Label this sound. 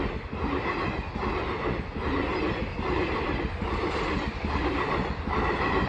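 train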